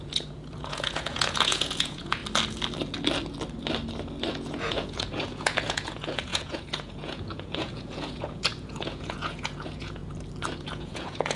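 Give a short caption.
Close-miked crunchy chewing and biting of crisp fried tôm nhũi, small crustaceans, wrapped in lettuce, with crinkling of leaves being handled.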